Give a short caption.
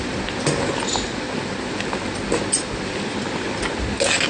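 Corn kernels bubbling in a pot of boiling water, stirred with a spoon that clinks against the pot a few times.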